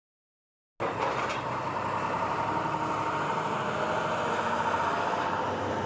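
A demolition excavator fitted with a scrap grapple, running steadily with a whine over the engine noise. It comes in suddenly about a second in, after a moment of silence.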